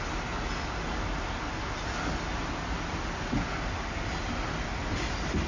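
Interior running noise of a New York City 6 subway train on elevated track: a steady rumble of wheels on rails, with two short clunks, one past halfway and one near the end.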